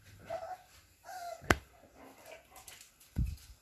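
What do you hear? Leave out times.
A hungry puppy whining faintly in several short, high whines, begging for food.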